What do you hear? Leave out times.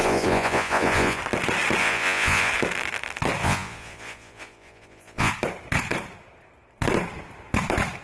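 Consumer aerial fireworks in a finale: rapid, overlapping bangs of shells bursting in the sky.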